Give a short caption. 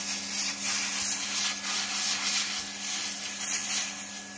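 Numatic Hetty cylinder vacuum cleaner running steadily, a hum with a rushing hiss of suction.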